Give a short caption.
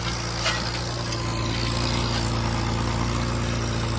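Farmall H tractor's four-cylinder gasoline engine running steadily under load while pulling a disc harrow.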